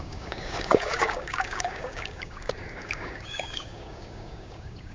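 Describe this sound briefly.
A hooked trout splashing and thrashing at the water's surface while it is fought on a fly rod, the water sloshing in irregular bursts. It opens with a run of short, regular swishes.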